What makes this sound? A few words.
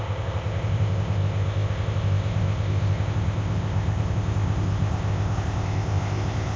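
bulldozer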